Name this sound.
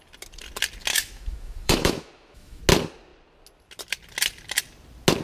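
pistol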